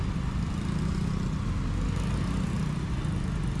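Yamaha scooter's engine running as it rolls slowly through traffic, a steady low rumble with road noise.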